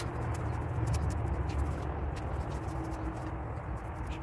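Paintbrush worked in a small pot of paint, with scattered light clicks and taps from the bristles and handle against the pot, over a steady low hum.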